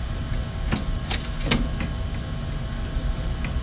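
Three light clicks of small metal parts being handled as a bolt, wheel and washer are fitted by hand to an aluminium bed-frame plate, over a steady low hum.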